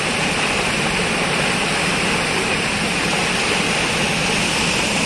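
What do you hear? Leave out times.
Flooded river pouring over a low dam's spillway in a steady rush of water.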